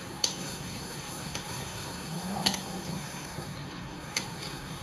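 A metal spoon clicking and tapping against oyster shells and a baking tray as butter is spooned onto the oysters: about six sharp light clicks, the loudest near the middle.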